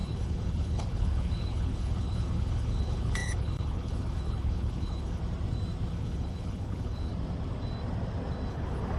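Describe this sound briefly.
Steady low rumble of a parked vehicle idling, heard from inside the cab.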